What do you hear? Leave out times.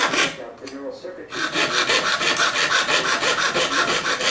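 Jeweler's saw with a fine blade cutting a thin strip of wood by hand, in quick, even back-and-forth strokes.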